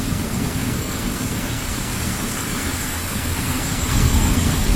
Eastside, Milwaukee, WI, USA - thunderstorm
Rainy, windy, rolling thunder, much traffic on wet pavement.